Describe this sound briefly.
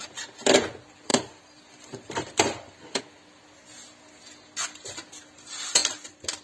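Plastic door trim panel of a Seat Leon being pressed onto the door by hand, giving a series of sharp plastic clicks and knocks as its clips snap into place.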